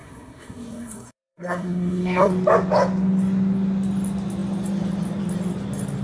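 A dog barking three times in quick succession, over a steady low hum.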